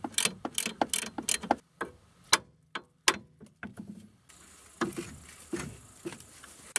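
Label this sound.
hand tools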